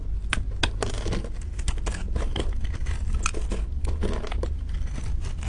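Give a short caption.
Utility-knife blade shaving and carving a ball of recycled soap pressed from soap chunks: a dense, irregular run of crisp cracks and scrapes as flakes break off the soap.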